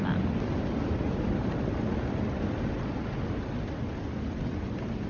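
Steady rush of heavy surf breaking on the beach, with wind on the microphone.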